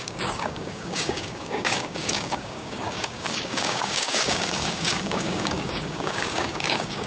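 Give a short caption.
Dry leaf litter and twigs crackling and rustling as dogs move about and nose through them close to the microphone: a dense, irregular crackle that swells and fades.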